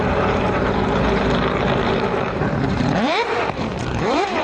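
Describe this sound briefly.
Mazda 787B's four-rotor R26B rotary engine running steadily.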